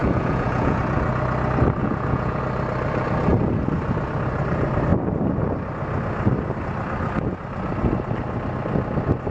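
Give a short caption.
2010 New Holland T5050 tractor's diesel engine idling steadily.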